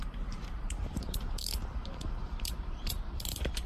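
Irregular sharp clicks and light clatter of a small hand tool being picked up and handled, with the loudest clicks about one and a half seconds in and near the end.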